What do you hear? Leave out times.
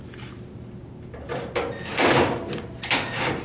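Milwaukee cordless drill driver running in three short bursts, driving screws into a dryer's sheet-steel front panel, with sharp clicks in each burst.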